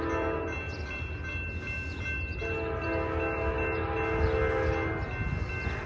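Multi-chime air horn of an approaching Norfolk Southern GE C44-9W diesel locomotive sounding for a grade crossing: a blast that ends about half a second in, then a longer one from about two and a half seconds in to past five. Under it are a steady low rumble and the steady ringing of the crossing's warning bell.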